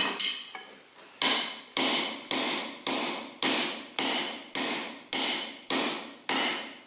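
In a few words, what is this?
hammer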